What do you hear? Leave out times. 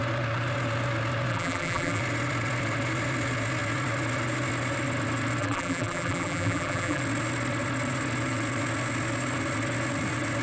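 Metal lathe running, its four-jaw chuck spinning a pulley while a boring bar cuts the bore out toward 1 inch diameter: a loud, steady machine hum.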